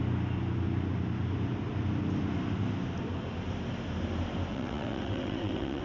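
A motor vehicle's engine running close by with a low hum, slowly fading away, over steady street noise.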